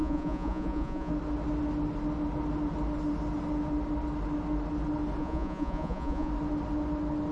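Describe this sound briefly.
DFW Skylink automated people mover (Bombardier Innovia APM 200, rubber-tyred) running at speed along its elevated concrete guideway, heard from inside the car. A steady rumble runs under a constant whine.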